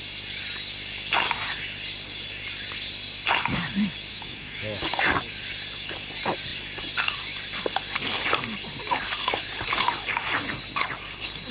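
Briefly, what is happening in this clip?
A steady, high insect drone, with scattered short wordless grunts and sighs from soldiers suffering in the heat.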